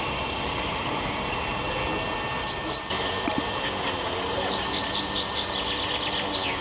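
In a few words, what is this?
footsteps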